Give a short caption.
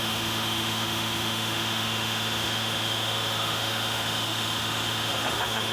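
Tuxing high-pressure PCP air compressor running steadily, a constant mechanical hum.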